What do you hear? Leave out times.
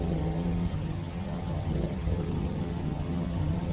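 Low, steady electrical mains hum with many overtones and a faint high whine, unchanging throughout.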